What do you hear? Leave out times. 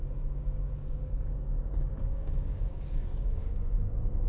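Steady low road and engine rumble inside a car driving slowly on wet roads, with a faint steady hum and scattered light ticks.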